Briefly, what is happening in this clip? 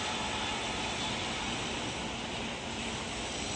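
Steady, even outdoor background hiss with a few faint, high-pitched steady tones above it; no distinct event stands out.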